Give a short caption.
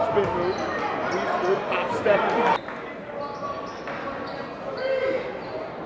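Live gym sound from a basketball game: crowd chatter filling a large hall with a basketball dribbling on the hardwood. The background level changes abruptly a few times.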